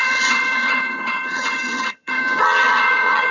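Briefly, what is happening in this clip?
Diesel locomotive's bell ringing steadily and repeatedly as the locomotive rolls slowly toward the listener at the head of a freight train.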